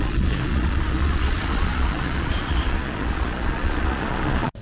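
Street traffic noise: cars driving along a town road, with a heavy low rumble. It cuts off abruptly near the end.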